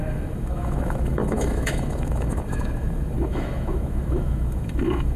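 Soft mouth sounds of red wine being tasted: sipped, drawn in and swished around the mouth in short bursts, then spat into a metal spit bucket near the end, over a steady low hum.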